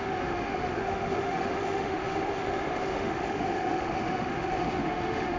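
Centrifugal extraction fan (250 W, rated at 1700 m³/h) running at full speed: a steady rush of air with a steady hum in it.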